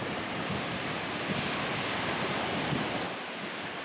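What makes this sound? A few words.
creek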